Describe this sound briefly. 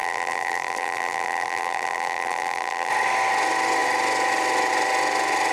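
Mini lathe starting up and running steadily, its motor and drive whining on several steady tones that rise as the spindle comes up to speed.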